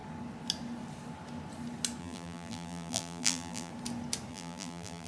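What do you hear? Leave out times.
Scattered light clicks and taps of a metal cleaning rod and jag against a Ruger Vaquero revolver's barrel and frame as a dry patch is pushed down the bore, about seven irregular clicks.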